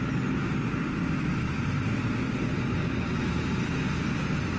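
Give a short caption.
Jet engines of a LATAM Airbus A321 running on the runway.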